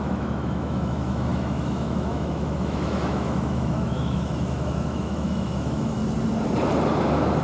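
Steady drone of construction-site machinery, with a low engine hum under an even noisy rumble, growing louder for a moment about six and a half seconds in.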